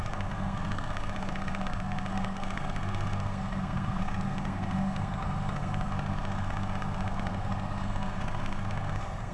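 Caterpillar D10T bulldozer's V12 diesel engine running steadily under load as the dozer moves across a coal stockpile, with a fast, even clatter from the tracks.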